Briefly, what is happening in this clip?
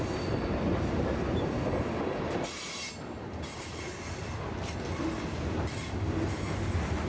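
Freight train tank cars and covered hoppers rolling past close by on curved track: a continuous rumble of steel wheels on rail with repeated clacks over the rail joints and faint wheel squeal.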